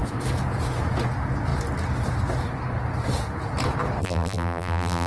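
A few faint clicks and taps from plastic hoses and fittings being handled and pulled loose in a minivan's engine bay, over a steady low hum.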